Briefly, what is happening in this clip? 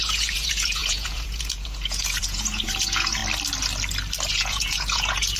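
Small sea fish being washed by hand in water.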